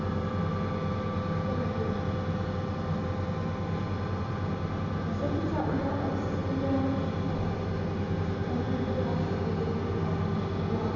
tondate.de: deutsches museum, halle - tondatei.de: deutsches museum magnetresonanzmikroskop